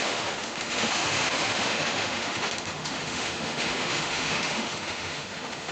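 Thunderstorm rain and gusting wind, a dense steady noise that swells in a gust about a second in and then eases.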